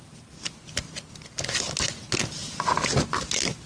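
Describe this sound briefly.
Hard plastic dinosaur toy figures knocked and scraped together and handled close to the microphone: a quick run of sharp clicks and taps, a quiet stretch.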